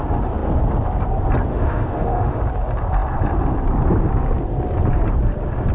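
Heavy wind buffeting on the microphone of an action camera mounted aboard a Nacra 15 catamaran sailing fast, with water rushing and spraying off the hull. A faint high hum comes and goes through it.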